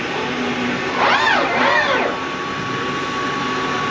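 Servo motors in a Fanuc robot and HAAS CNC mill machine-tending cell whine through two quick moves, each a whine that rises and falls in pitch, over steady machine noise. A steady high tone sets in partway through.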